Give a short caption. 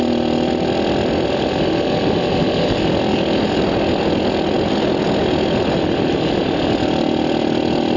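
Jaguar ATV Agro quad's engine running as the quad rides over sand, heard close from the rider's chest.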